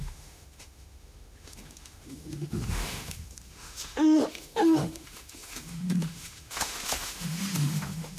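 Walrus vocalizing: low grunts at intervals, with two loud, short pitched calls in quick succession about four and a half seconds in and a breathy hiss a couple of seconds later.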